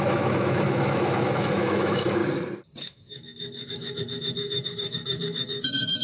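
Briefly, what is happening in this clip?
Drill press boring a hole through a 2 mm steel plate.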